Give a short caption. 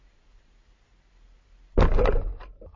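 A faint distant kick.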